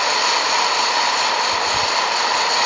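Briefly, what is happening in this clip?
Hot-air coffee roaster running steadily, its fan blowing air through the tumbling beans with a steady rushing whine.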